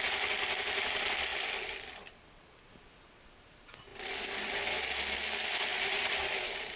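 Sewing machine stitching along a folded fabric tie at a steady speed, a quick even clatter. It runs for about two seconds, stops for about two, then runs again for about three seconds.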